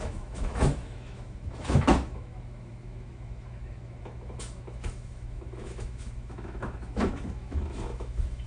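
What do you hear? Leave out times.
Scattered knocks and clunks of kitchen handling.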